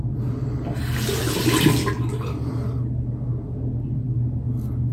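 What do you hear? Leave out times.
Muhle R41 double-edge safety razor scraping through lathered stubble in short repeated strokes.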